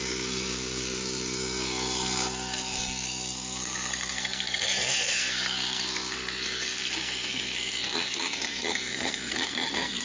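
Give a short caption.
Portable electric air compressor running with a steady, unchanging motor note.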